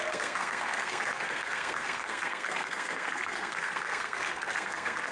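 People applauding, with steady, continuous clapping.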